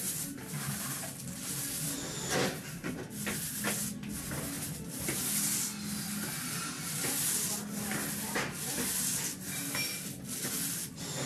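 Roller on a long pole being worked back and forth over a floor wet with epoxy top coat on vinyl flakes: an uneven rubbing swish that swells and fades with the strokes. A sharp knock about two and a half seconds in and another near the end.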